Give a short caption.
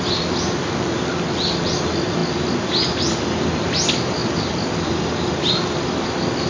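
Garden ambience.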